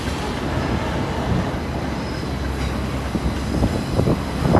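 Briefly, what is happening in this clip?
A long autorack freight train rolling past at a steady speed, its wheels rumbling and clicking over the rail joints. A high metal-on-metal wheel squeal comes and goes several times as the cars pass.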